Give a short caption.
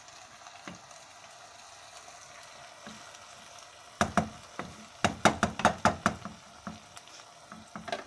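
Okra, onion and tomato stir-fry sizzling in a nonstick wok, with a spatula stirring and knocking against the pan.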